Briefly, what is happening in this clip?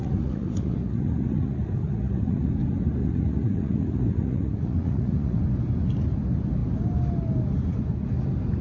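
Steady low rumble of an Airbus A380's economy cabin in flight: airflow and engine noise, unchanging in level.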